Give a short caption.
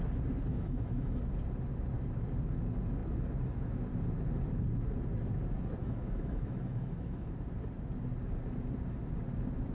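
Steady low rumble of a car cruising at highway speed, heard from inside the cabin: engine and tyre-on-road noise.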